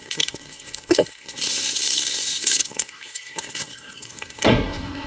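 Metal clicks, clinks and scraping of tools and bolts as a Nissan NP300's rear shock absorber is unbolted and worked free by hand. A thump near the end, then a steady low hum.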